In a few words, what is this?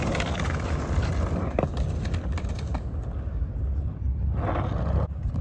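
skateboard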